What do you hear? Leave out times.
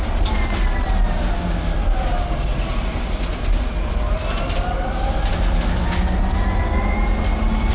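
Cabin noise of an Enviro200 EV electric bus on the move: a steady low road rumble under the electric drive's whine.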